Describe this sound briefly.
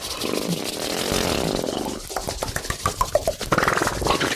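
Fast, aggressive ASMR hand sounds.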